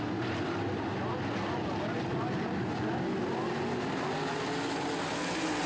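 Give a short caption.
A field of dirt-track Modified race cars running their V8 engines hard around the oval, the engine notes rising and falling as the cars throttle through the turns and pass by.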